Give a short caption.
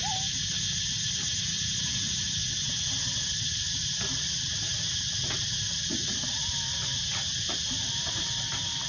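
Steady, high-pitched insect chorus over a low, steady rumble.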